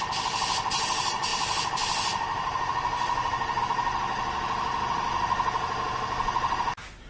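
Gravity-feed paint spray gun hissing as it sprays a coat of clear, with a steady whistle of air through the gun. The spray breaks briefly four times in the first two seconds and then eases off, and the air cuts off suddenly about seven seconds in.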